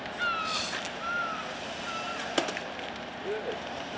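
A bird calling in three short, slightly falling notes about a second apart, faint over the open-air background. A single sharp click comes a little past halfway.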